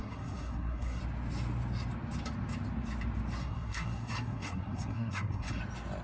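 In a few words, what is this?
caliper bracket bolts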